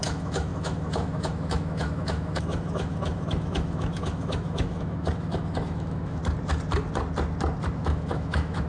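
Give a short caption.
Large knife chopping cooked bacon on a wooden cutting board in quick, even strokes.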